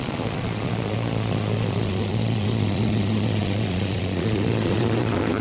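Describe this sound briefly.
The four radial engines of a B-17 Flying Fortress running as the bomber taxis in, their pitch rising and falling several times with the throttle over a steady low drone.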